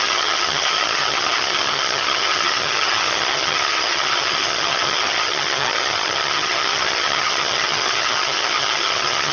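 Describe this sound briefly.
Muddy floodwater rushing across a road and churning over its edge: a steady, unbroken rush of water.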